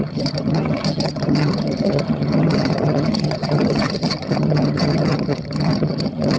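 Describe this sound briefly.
Mountain bike ridden over a dirt forest singletrack: the knobby tyres rumble on the ground while the frame and parts rattle and clatter over roots and stones.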